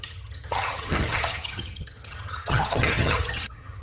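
Water scooped by hand from a filled sink and splashed onto the face to rinse off shaving lather, in two rounds: one about a second in and one near the end.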